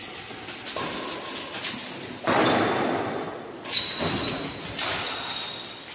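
Badminton rackets striking a shuttlecock during a doubles rally: several sharp hits a second or more apart, the loudest about two and a half seconds in, each echoing in the large hall.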